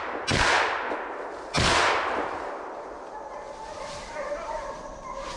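Three shots from a semi-automatic Pointer Phenoma shotgun, each cracking and echoing through the woods: the second comes under a second after the first and the third about a second later. After the shots, hounds are heard baying faintly.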